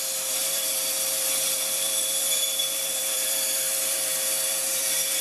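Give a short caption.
Rikon bandsaw cutting through a block of wood, with a shop vac running for dust collection at the same time. The machines run steadily throughout.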